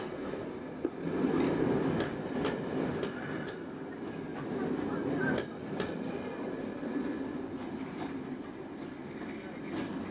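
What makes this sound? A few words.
train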